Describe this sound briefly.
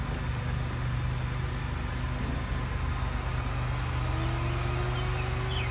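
Steady low mechanical hum.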